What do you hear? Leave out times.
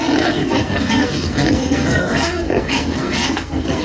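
A group of young pigs grunting and snuffling.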